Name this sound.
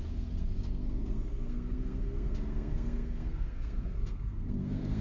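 car engine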